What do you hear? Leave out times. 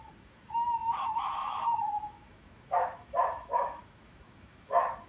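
An animal calling in the dark.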